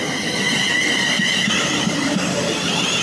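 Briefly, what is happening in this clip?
Class 350 Desiro electric multiple unit passing at close range: rapid clicks of its wheels over rail joints.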